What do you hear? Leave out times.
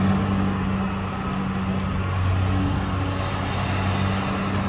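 Diesel engine of a long-reach excavator running under working load while it dredges, a steady drone whose pitch and loudness shift a little as the boom digs and swings.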